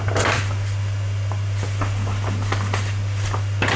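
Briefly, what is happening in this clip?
Paper pages of a large instruction booklet being turned, a few short rustles, over a steady low hum.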